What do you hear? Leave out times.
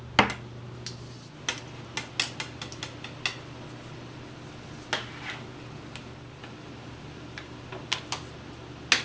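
Knocks and clinks of metal kitchen tools against a steel bowl and a plastic cutting board as fish cake paste is handled and cut, over a steady low hum.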